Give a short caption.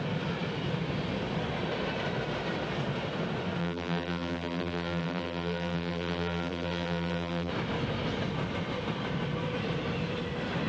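Freight cars of a long train rolling past close by: a steady rumble of wheels on rail, with steady ringing tones running through it.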